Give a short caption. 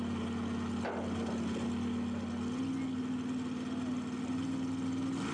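Unlimited-class mud truck's engine running steadily.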